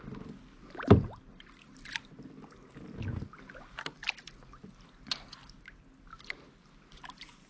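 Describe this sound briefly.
Scattered light clicks and knocks of fishing tackle and gear handled on a plastic kayak.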